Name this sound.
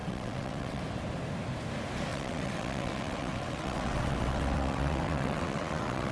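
ocean surf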